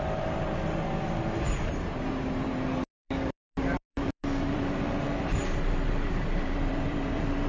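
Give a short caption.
A car engine under hard acceleration.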